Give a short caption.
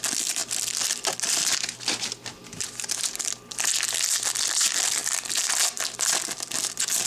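Foil trading-card pack wrappers crinkling as packs are torn open and handled, an uneven rustle that swells and dips over and over.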